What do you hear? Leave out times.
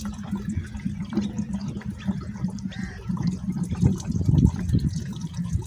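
An HH Dabung tractor's engine idles steadily while water gurgles and splashes in the open radiator filler neck, though the engine is cold. Coolant is being pushed out of the radiator, which the owner puts down to a leaking head gasket.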